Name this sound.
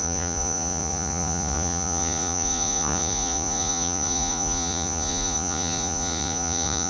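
insects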